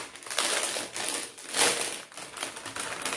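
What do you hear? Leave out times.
A jewellery set being handled, making a dense crackling rustle with many quick clicks.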